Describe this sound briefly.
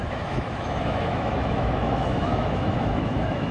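Wooden roller coaster train running along its track.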